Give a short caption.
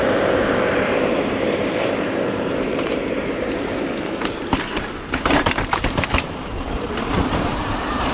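Riding noise of a mountain e-bike on a singletrack trail: a steady rumble of tyres and wind on the microphone.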